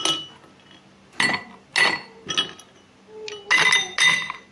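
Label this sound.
ice and pouring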